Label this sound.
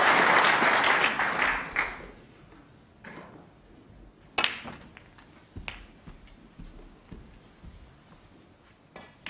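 snooker balls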